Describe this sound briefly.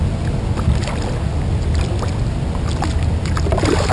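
Water lapping against a kayak hull under a steady low wind rumble on the camera's microphone.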